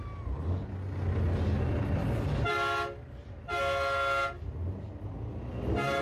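Semi-truck air horn sounding in short blasts: three of them at about two and a half, three and a half and five and a half seconds in, the middle one the longest, plus the end of one right at the start. A truck engine idles underneath.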